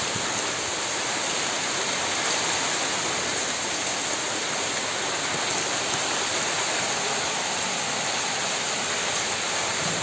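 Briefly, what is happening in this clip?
Steady, even rushing noise, like heavy rain, with a few faint low thumps.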